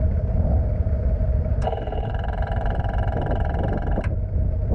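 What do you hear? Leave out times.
Alfa Romeo 1490 boxer engine of a Gallen LLG82 Group C race car idling steadily, heard from onboard the car.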